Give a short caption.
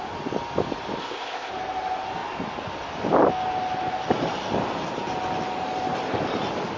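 Twin-engine jet airliner on the runway, its engines running with a steady whine over a rushing noise.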